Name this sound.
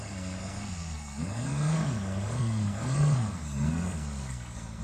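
car engine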